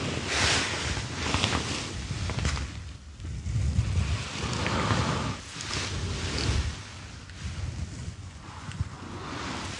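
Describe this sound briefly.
Close-up rustling of a shirt and soft handling sounds at a binaural microphone's ears, coming in irregular bursts with soft thumps and a few light clicks.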